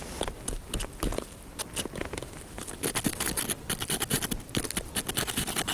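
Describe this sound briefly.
Lumps of dry earth being set and pressed into place by hand.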